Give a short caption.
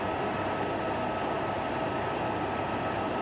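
Aircraft engine noise heard from inside the cabin during low-level flight: a loud, steady drone with a constant hum, unchanging throughout.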